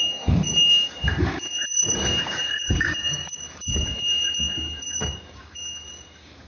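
Footsteps crunching and thudding across a debris-strewn wooden gym floor, about nine steps, over a steady high thin tone with short higher beeping tones switching on and off; all stop about six seconds in.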